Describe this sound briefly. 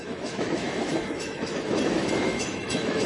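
Diesel locomotive air horn of an Amtrak California bilevel passenger train sounding for a grade crossing.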